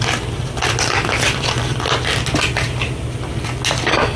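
A small folded packet crinkling as it is handled and unfolded in the hands: irregular crackles and rustles.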